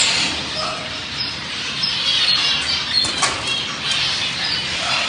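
A flock of small cage birds chirping and calling over one another, with wings fluttering.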